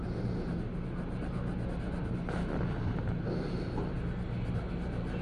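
Colored pencil scratching on paper as a flower drawing is shaded in, over a steady low hum. A single sharp click about two seconds in.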